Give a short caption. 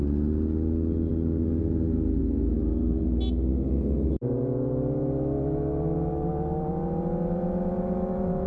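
Kawasaki ZX-6R inline-four engine running loud through an aftermarket exhaust with its dB killer removed, its pitch rising as the bike accelerates.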